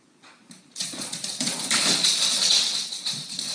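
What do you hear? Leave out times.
Dogs' paws and claws clicking and scrabbling on a hard floor as they run in a play chase: a few single clicks.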